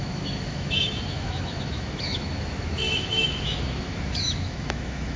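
Street background: a steady low traffic rumble, a bird repeating a short rising-and-falling call twice, and short high-pitched toots about half a second in and again midway.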